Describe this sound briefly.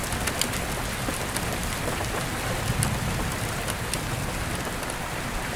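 Steady rain on an attic skylight heard from inside, a constant hiss with many single drops tapping on the glass. Low rumbles of distant thunder swell and fade now and then underneath.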